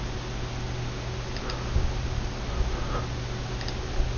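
Computer mouse button clicking, a few faint quick double clicks, over a steady low hum.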